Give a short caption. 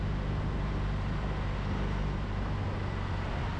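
BMW R1200RT motorcycle's boxer-twin engine running on the move, with a steady rush of wind noise over it. The engine note changes a few times as the ride goes on.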